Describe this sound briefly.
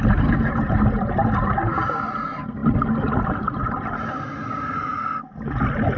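A diver breathing underwater.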